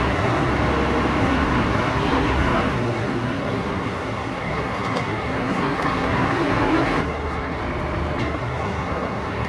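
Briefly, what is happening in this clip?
Heavy diesel engine of the fire apparatus running steadily, the engine-driven power for the aerial platform or pump.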